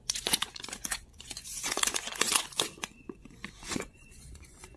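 A clear plastic protective sleeve being peeled and slid off a new smartphone, crinkling and crackling irregularly; the crackling dies down about four seconds in.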